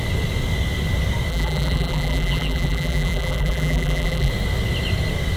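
Outdoor nature ambience: a steady insect drone at one high pitch, with a short double bird chirp about every two and a half seconds, over a low rumbling noise.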